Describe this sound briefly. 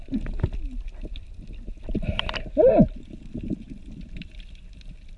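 Water sloshing and gurgling around an action camera held underwater.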